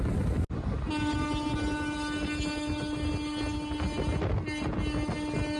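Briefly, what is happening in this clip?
Train horn sounding at one steady pitch. First a long blast broken briefly.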